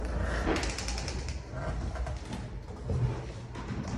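A wooden door creaks and clicks as it is pushed open, and steps sound on a hardwood floor, with a quick run of clicks about a second in.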